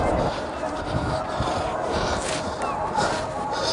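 Indistinct voices with outdoor background noise, and a few short, sharp sounds in the second half.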